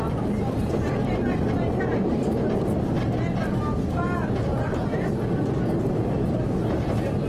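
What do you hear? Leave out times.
CP 9500-series diesel railcar running steadily along the track, its engine and wheel-on-rail noise heard from the cab, with voices murmuring underneath.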